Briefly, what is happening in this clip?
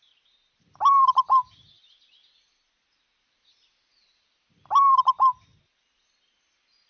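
Zebra dove (perkutut) singing.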